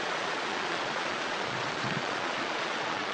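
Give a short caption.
Steady rush of a waterfall pouring over rocks.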